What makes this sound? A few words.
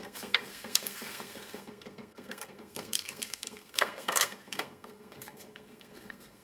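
cup noodles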